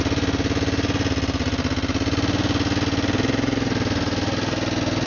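Car engine idling steadily with a fast, even pulse and a low hum, heard from inside the car.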